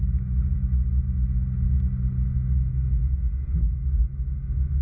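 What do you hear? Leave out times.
A vehicle's engine running steadily with tyre noise on a dirt road, heard as a constant deep rumble from a hood-mounted camera.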